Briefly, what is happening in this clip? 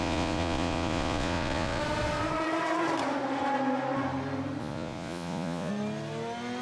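Aston Martin DBR9 race car's 6.0-litre V12, heard from inside the cockpit, running hard at high revs.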